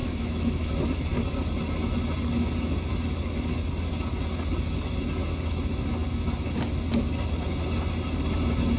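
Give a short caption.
Steady low machinery hum, with a few faint clicks and taps as a metal hose fitting is handled and screwed onto its connector.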